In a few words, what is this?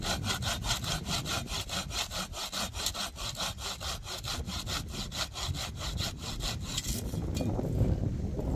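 hand saw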